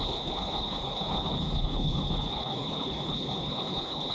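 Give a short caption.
Vertical wind tunnel running: a loud, steady rush of air inside the flight chamber, with a constant high-pitched whine over it.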